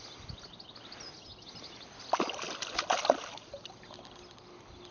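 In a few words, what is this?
fish splashing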